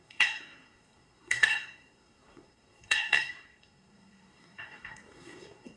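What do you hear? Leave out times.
Metal spoon and fork clinking against a plate and bowl during a meal: a dozen or so separate sharp clinks at irregular intervals.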